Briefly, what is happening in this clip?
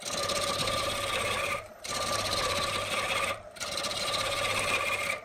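Wood lathe spinning a laminated redwood blank while a long-handled turning tool cuts into it: a steady hum with a rasping cut whose higher pitch falls over each pass.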